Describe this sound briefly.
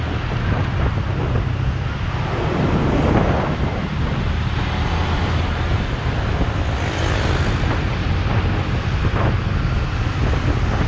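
Wind rumbling on the microphone of a camera on a moving motorbike, over the running sound of the bike and surrounding road traffic.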